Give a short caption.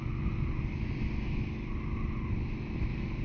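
Engine running steadily under heavy wind rush on a helmet-mounted microphone.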